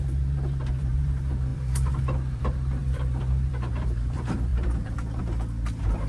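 Subaru Sambar kei truck's 660 cc engine running with a steady low drone, heard inside the cab as the truck crawls along a rough forest track, with scattered light clicks and knocks throughout.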